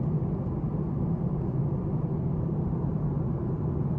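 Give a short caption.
Steady cabin drone of a Boeing 737-700 in flight, heard from inside the cabin: the CFM56-7B turbofan engines and the rush of airflow make an even, low rumble with a faint steady tone above it.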